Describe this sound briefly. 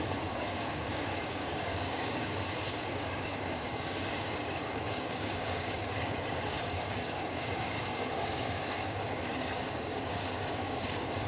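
De Havilland Canada Dash 7 four-engine turboprop running: a steady drone of engines and propellers with a thin high whine.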